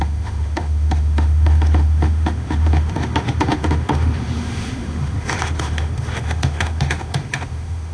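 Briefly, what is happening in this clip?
A cat's claws scratching and tapping on a cardboard box in quick runs of small dry ticks.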